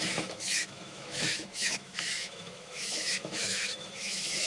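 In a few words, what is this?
camera push cable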